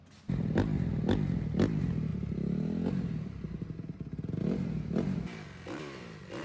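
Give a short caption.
2018 Kawasaki KX250's 250 cc four-stroke single running through an FMF exhaust.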